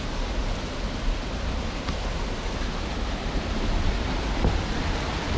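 A small stream running: a steady rushing hiss, with two faint clicks partway through.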